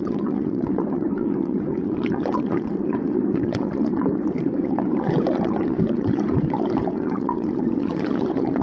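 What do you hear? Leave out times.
Underwater ambience: a steady muffled rush of water with scattered clicks and gurgles.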